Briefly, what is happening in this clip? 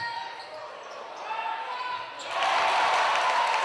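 Basketball game in a gym.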